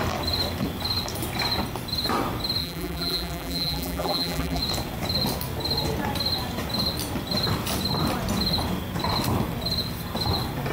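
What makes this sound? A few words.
cricket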